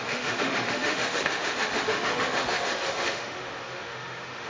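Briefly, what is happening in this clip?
Hand sanding a blackwood rail with a sanding block: fast back-and-forth scrubbing strokes of sandpaper on the wood.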